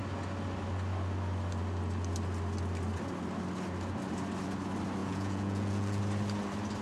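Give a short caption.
Hyundai Genesis Coupe 2.0's turbocharged four-cylinder engine running steadily as the car is driven along a winding road, with several brief dips in engine pitch, over a steady hiss of road noise.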